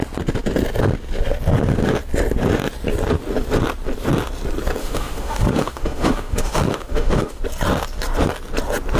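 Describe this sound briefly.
Close-up crunching of ice coated in matcha powder being bitten and chewed: a dense, unbroken run of sharp cracks and crunches as the ice breaks between the teeth.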